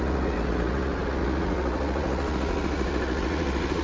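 40 kVA open-frame diesel generator set running steadily with an even low hum; its engine is taken for a Mitsubishi 4D34 four-cylinder diesel.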